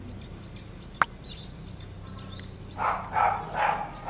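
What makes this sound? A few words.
dog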